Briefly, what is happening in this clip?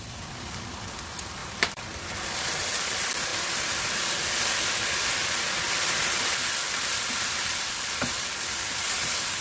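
Strips of fish cake sizzling in a frying pan as syrup and soy sauce hit the hot pan.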